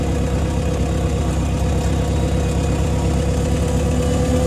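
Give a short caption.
Farmall 140 tractor's four-cylinder gasoline engine running steadily while it pulls a cultivator through the soil.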